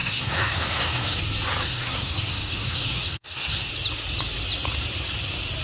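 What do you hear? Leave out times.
Small birds chirping in rapid series of short, high, falling notes over a steady low rumble of background noise, with scattered light clicks.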